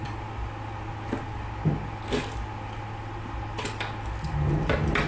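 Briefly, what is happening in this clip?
A utility cutter blade scraping and clicking against the router's plastic housing as a part is trimmed flat: a scatter of short scrapes and clicks.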